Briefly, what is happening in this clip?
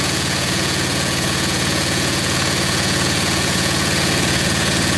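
Harbor Freight Predator 459cc single-cylinder engine, governor removed, running steadily as it drives the boat's chain-driven jet.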